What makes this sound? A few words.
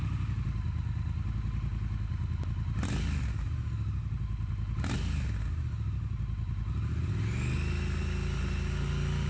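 motorcycle exhaust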